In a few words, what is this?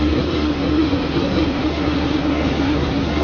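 excavator engine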